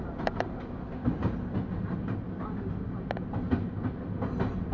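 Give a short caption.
EP2D electric multiple unit running along the track: a steady low rumble of wheels and running gear, with irregular sharp clicks from rail joints and points.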